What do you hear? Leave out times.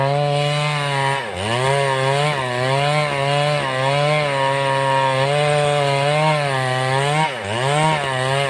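Stihl MS 382 two-stroke chainsaw running at full throttle while ripping lengthwise through a log to mill boards.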